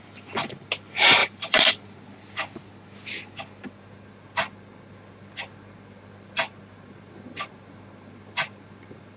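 A small plastic pot of embossing powder handled, with a short rustle and then a sharp click about one and a half seconds in as its lid comes open, the loudest sound. After that only faint, evenly spaced ticks, about one a second, while the powder is poured.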